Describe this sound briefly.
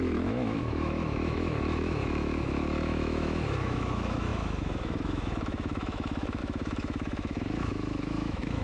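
Honda CRF450R dirt bike's single-cylinder four-stroke engine, heard close up from on the bike, revving up and easing off again and again as it is ridden.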